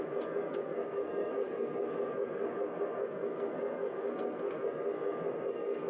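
A steady electrical hum and hiss with a fast, even pulse, with a few faint light clicks as small metal milk cans are set into the roof hatch of a Lionel operating milk car.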